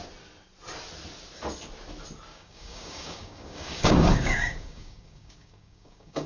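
Duvet and bedding rustling as a person shifts about on a bed, then a loud thud about three and a half seconds in as they flop backward onto the mattress, followed by a short knock near the end.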